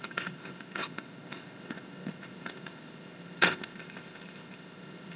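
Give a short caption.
Irregular clicks and light knocks of plastic-framed circuit boards and wires being handled and set down on a wooden desk.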